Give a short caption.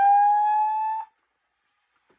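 Slow whoop evacuation tone from a voice-evac fire alarm system's speakers, played from a Simplex 4003 message recording. Two whoops sound.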